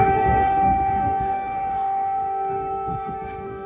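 Civil-defence air raid sirens blaring across a city, holding one steady high tone at full pitch, with a low rumble underneath; the sound eases slightly in the second half.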